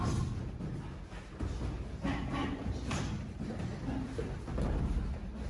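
Martial-arts training on foam floor mats: thuds and slaps of bodies, feet and gloved strikes, a handful of sharp knocks at irregular intervals.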